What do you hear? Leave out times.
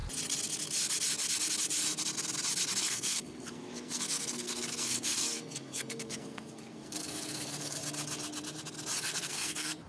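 Rapid rasping strokes of a hand tool rubbing or scraping on a small workpiece, in several stretches broken by short pauses.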